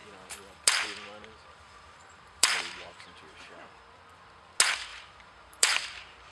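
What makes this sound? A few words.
handgun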